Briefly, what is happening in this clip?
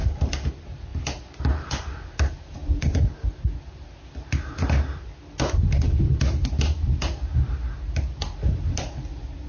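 Lock pick working the pins of a euro profile cylinder under tension.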